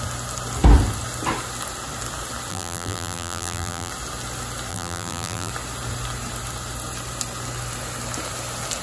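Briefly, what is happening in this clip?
Onions and spices sautéing in a pan while being stirred.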